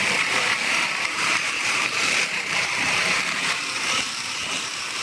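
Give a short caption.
A few light clicks as the homemade sandpaper flap wheel is handled on the drill.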